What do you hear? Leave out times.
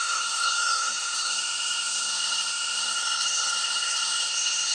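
High-speed grinding spindle of a Tripet MUS-100 grinder winding down after being switched off, its whine falling in pitch.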